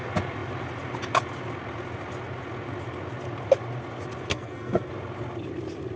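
Steady low mechanical hum, with a few light clicks and knocks from a plastic bowl and a jar of corn flour being handled on a kitchen counter.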